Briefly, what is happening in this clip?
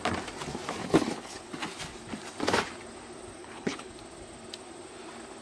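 Cardboard shipping box being opened and unpacked: tape slit, cardboard flaps and styrofoam packing handled, and plastic wrap rustling.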